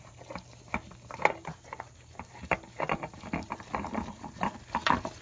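A new spin-on oil filter being screwed onto its mount by a gloved hand: irregular small clicks, taps and short scrapes of the filter can and glove as it is turned, over a faint steady low hum.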